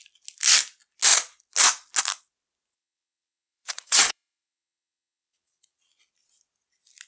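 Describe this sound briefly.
Velcro hook pieces ripped off a Velcro-loop-covered wooden rolling pin at different speeds.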